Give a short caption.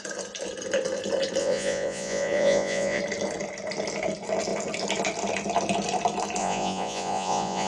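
Hot water poured in a steady stream from a stainless steel kettle, the pitch of the pour rising slowly as the vessel fills.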